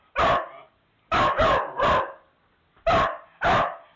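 A dog barking in play: about six short, sharp barks, some in quick pairs, with short pauses between.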